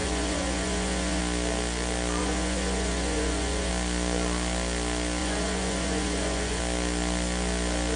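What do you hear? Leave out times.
Steady electrical mains hum with a stack of overtones, running unchanged.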